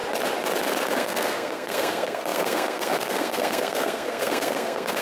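Fireworks display: many rapid pops and crackles run together into a dense, steady crackling.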